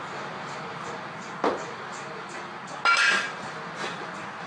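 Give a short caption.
18 kg kettlebell clinking during long-cycle clean-and-jerk reps.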